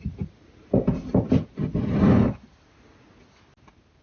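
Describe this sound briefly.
A pencil scratching short strokes onto a carved wood block.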